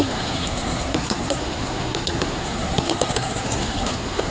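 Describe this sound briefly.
Great spotted woodpecker pecking at a pine cone wedged in its anvil in a pine trunk: irregular sharp taps in quick clusters with pauses between.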